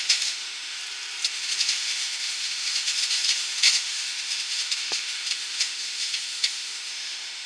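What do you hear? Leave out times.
McConnel flail hedge cutter on a New Holland TS115 tractor chopping through a hedge: a steady hiss full of crackling as the flails shred twigs and branches, with a faint steady hum underneath.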